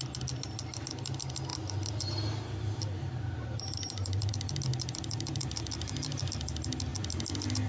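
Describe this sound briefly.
Rapid fine clicking and scratching of metal tweezers working over the connector pads of a phone circuit board, over a low steady hum.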